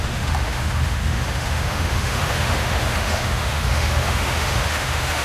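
A steady rushing noise, like moving water or air, over a continuous low drone.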